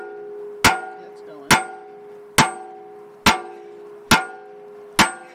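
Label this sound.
sledgehammer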